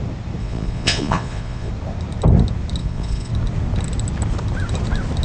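A single heavy thump about two seconds in, over a steady low outdoor background, with a few faint short chirps near the end.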